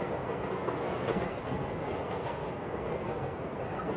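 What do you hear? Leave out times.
Subway train running between stations, heard from inside the car.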